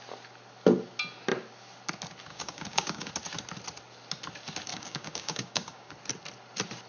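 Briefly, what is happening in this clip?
Handling noise close to the microphone.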